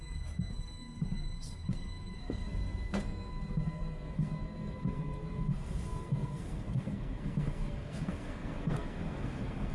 Mont-Saint-Guibert, Belgique - Mont-St-Guibert station
At the Mont-Saint-Guibert station, early on the morning.
Going to Flavien's home in Brussels :-)
Waiting from the train, a few people on the platform and a blackbird singing loudly. The train arrives. Inside the train, a person was sleeping, she miss the stop. Waking up, she uses the alarm. It makes a strident painful noise. I leave !
Mont-Saint-Guibert, Belgium, 5 March 2016